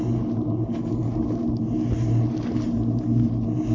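Footsteps of a hiker walking on a dirt trail, a step about every half second or so, over a steady low rumble.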